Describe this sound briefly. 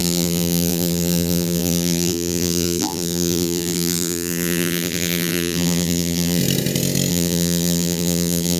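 An engine running steadily at one constant speed, with a few faint clicks on top.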